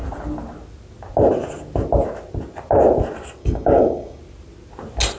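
Marker pen writing on a whiteboard: a handful of short strokes as a word is written, then a short sharp click near the end.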